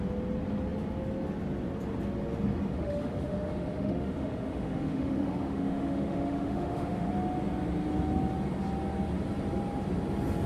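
117 series electric train's traction motors and gearing whining under power, heard from inside the motor car. The whine rises steadily in pitch as the train accelerates, over a steady rumble of wheels on rail.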